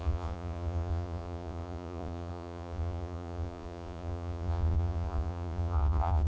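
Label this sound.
wind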